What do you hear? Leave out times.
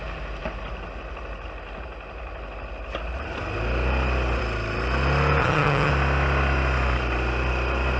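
Dirt bike engine running under way, its pitch rising and falling with the throttle.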